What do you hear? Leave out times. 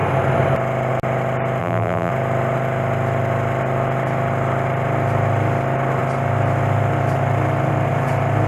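1928 Norton motorcycle with a J.A.P. engine running at a steady road speed, with wind and road noise.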